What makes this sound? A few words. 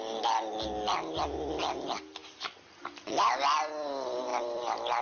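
cat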